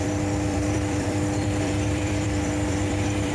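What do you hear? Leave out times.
Steady low electrical hum from high-voltage substation equipment, with insects chirping in a fast repeating pattern over it.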